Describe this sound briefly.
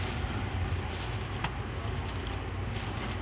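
Busy street-market ambience: a motor vehicle's engine running close by, its low rumble gradually fading, with scattered clinks and clatter over a steady background hubbub.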